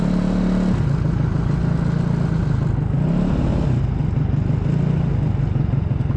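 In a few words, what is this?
kart engine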